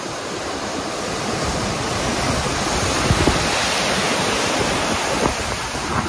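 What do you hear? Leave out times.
Sea waves breaking and washing against the foot of a sea cliff and up a small sandy cove, with wind buffeting the microphone.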